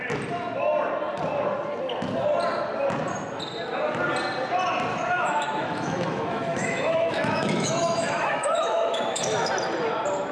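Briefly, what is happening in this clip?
Basketball game in an echoing gym: spectators' voices and shouts over a basketball bouncing on the hardwood floor.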